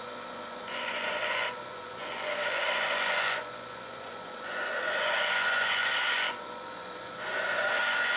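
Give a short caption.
DeWalt pedestal grinder running with a lathe tool bit held against its roughing wheel.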